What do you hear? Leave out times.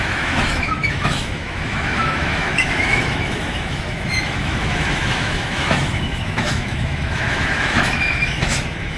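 Container flat wagons of a freight train rolling past: a steady low rumble of the wheels on the rails, with irregular clicks and knocks over the rail joints and scattered faint high squeaks from the wheels.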